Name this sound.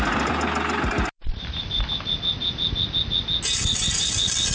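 toy motor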